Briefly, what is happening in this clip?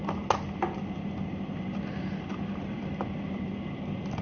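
Scissors snipping through a stiff plastic blister pack, the plastic crackling and clicking in an irregular run of sharp snaps.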